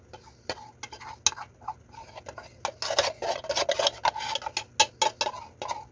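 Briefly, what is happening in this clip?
Metal spoon scraping and tapping inside an opened tin can, scooping out the last of the thick sweetened condensed milk.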